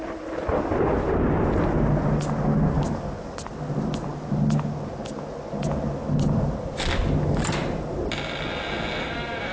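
Thunder rumbling over a noisy background of rain, with scattered sharp clicks and crackles. The thunder swells strongest a second or two in and then comes in several lower rolls.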